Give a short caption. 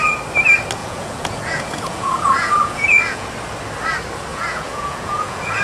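Young Australian magpie calling and warbling: a string of short chirping notes, some gliding up and down.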